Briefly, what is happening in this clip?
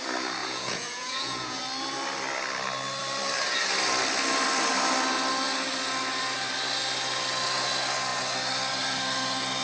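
Align T-REX 700N nitro RC helicopter's YS 120SR two-stroke glow engine with a tuned pipe, running at flight speed with the rotor.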